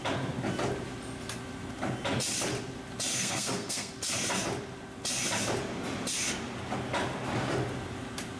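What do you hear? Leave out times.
Automatic bag-making and sealing machine running.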